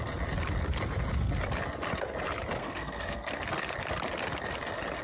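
Wind rumbling on the camera microphone over the road and rattle noise of a bicycle being ridden, with scattered clicks. The strongest gust comes about a second in.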